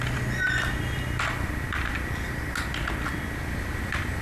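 Computer keyboard being typed on: about seven separate keystrokes at an uneven pace, over a faint steady hum.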